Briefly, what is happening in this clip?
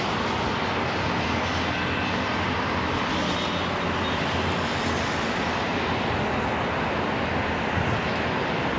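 Steady noise of heavy motor traffic on a busy highway, heard from a bicycle riding along it.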